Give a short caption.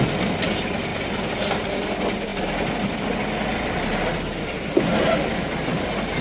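Caterpillar 130G motor grader's diesel engine running while its blade scrapes through loose gravel, with a continuous grinding rattle of stones and scattered knocks.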